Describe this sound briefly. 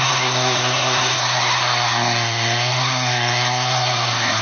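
Stihl 088 two-stroke chainsaw on an Alaskan chainsaw mill, ripping lengthwise through a large redwood log.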